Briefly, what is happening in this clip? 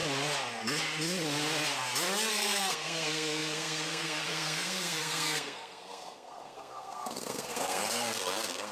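Yamaha YZ250 single-cylinder two-stroke motocross engine ridden wide open, its pitch climbing and falling again and again as the rider revs through the gears.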